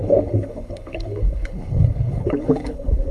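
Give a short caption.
Diver's breathing underwater.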